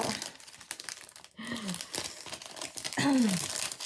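Crinkling and rustling of crinkly packaging being handled at a craft table, with two short falling vocal sounds from the crafter, the second near the end and the loudest.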